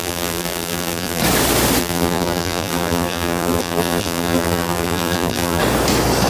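Carving knife taking small paring cuts on a green birch spatula: a handful of faint, sharp snicks at irregular intervals.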